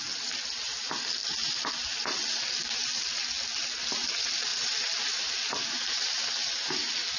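Sliced red onions sizzling as they drop into hot avocado oil in a frying pan: a steady high hiss. Scattered light taps come as a wooden spatula pushes the onion pieces off a wooden cutting board.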